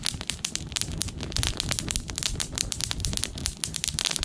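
Tinder nest of dry grass burning in open flame, crackling with many quick, irregular pops.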